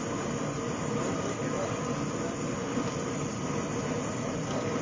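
Brinjal pakoras deep-frying in a large kadhai of hot oil: a steady sizzle over a constant low rumble.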